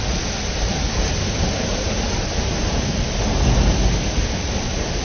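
Steady rushing, rumbling noise of the narrow-gauge train running along the canyon, heard from aboard a car open to the wind, with no clear single event.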